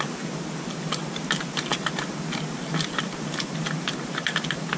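Plastic clamshell housing halves of a DeWalt DCF887 impact driver handled and pressed together by hand: irregular clicks and taps, with a quick cluster of several clicks near the end.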